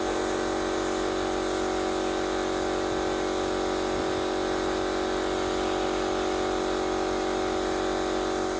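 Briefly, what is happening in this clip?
Small electric air compressor running steadily.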